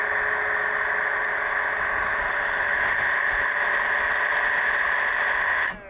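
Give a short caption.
APQS Turbo Bobbin Winder's electric motor running steadily, spinning a bobbin as thread winds onto it, with a steady whine.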